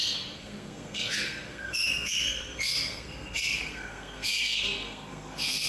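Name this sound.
bird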